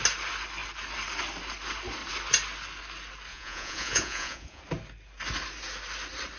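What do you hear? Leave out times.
Paper tissue rubbing and wiping around the inside of a stainless steel electric skillet: a steady scratchy scrubbing with scattered light clicks on the metal.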